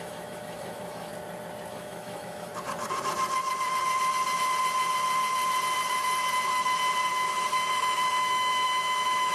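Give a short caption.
South Bend 10-inch lathe running, with a boring tool cutting inside the bore of a cast steel tractor governor arm held in a four-jaw chuck. A steady machine hum.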